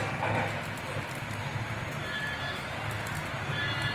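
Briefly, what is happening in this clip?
Gas-stove burner flame running steadily with a low hum and hiss under a wire grill of roasting dried fish, with a few light clicks of metal tongs against the grill.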